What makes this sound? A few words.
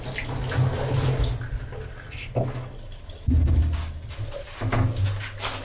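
kitchen tap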